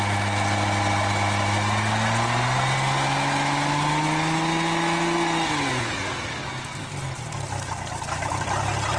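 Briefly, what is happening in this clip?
1992 Rinker's inboard sterndrive engine running on the trailer with a water hose on the outdrive, being revved up and down.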